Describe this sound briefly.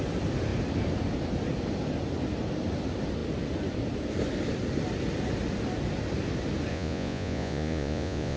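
Steady wind buffeting the microphone, mixed with the wash of ocean surf.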